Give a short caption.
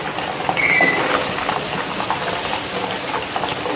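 Hot oil bubbling and crackling steadily as battered prawns deep-fry in a kadai.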